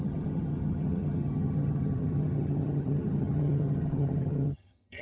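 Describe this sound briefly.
2018 Ford Mustang GT's 5.0-litre V8 heard from inside the cabin, opened up in third gear on the highway.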